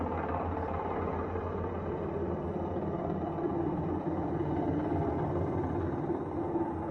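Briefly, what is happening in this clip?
A low-flying helicopter's rotor and engine noise overhead: a steady rumble. It is heard as played back through a screen's speaker and recorded again.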